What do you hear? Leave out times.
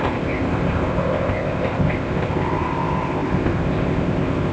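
JR 205 series electric train heard from inside the car while running.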